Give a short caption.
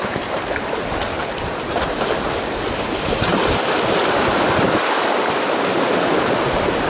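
Wind buffeting the microphone over waves washing against a concrete tetrapod breakwater.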